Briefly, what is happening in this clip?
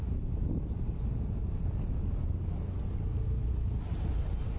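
Steady low rumble of nearby road traffic and running vehicle engines.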